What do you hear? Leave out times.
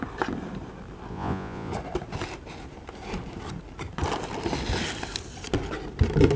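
Cardboard packaging being handled and slid apart.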